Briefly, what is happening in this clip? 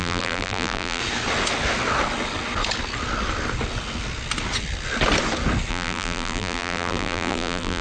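Mountain bike descending dirt singletrack.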